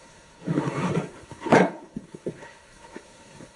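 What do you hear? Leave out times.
Fiberglass cloth rustling and crinkling as it is wound tightly around a perforated steel muffler tube.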